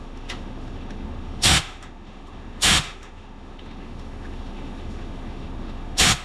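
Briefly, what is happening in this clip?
Eight short hisses of compressed air from a blow gun, in four pairs, blown back up a fuel line into the tank to clear debris clogging the tank's outlet filter screen. Between the blasts, fuel trickles down into a metal drain pan.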